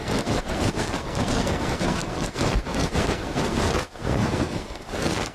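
Close, irregular rustling and scratching of something furry brushed in and around the ear of a binaural microphone: ASMR ear cleaning with a dog's fluffy tail.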